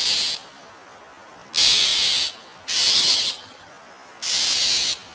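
Five loud, harsh hisses, each lasting under a second, coming at roughly one-second intervals.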